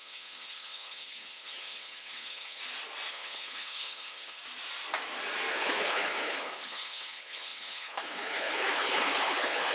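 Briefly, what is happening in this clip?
Harris 43-2 oxy-acetylene cutting torch flame hissing loudly.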